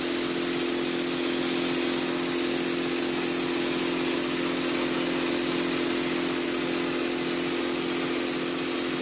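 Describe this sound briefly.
Drywall texture hopper gun spraying orange peel texture, a steady hiss of air and mud, over the even drone of the air compressor that feeds it.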